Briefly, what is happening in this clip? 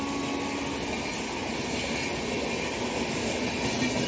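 LHB passenger coaches of an express train passing close by at speed without stopping, their wheels running over the track with a steady loud rumble.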